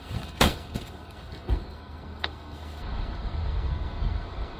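Knocks and thuds of heavy artificial-turf rolls being handled on a flatbed truck bed. The loudest, sharp knock comes about half a second in, with two smaller knocks over the next two seconds. Then a low, steady rumble takes over.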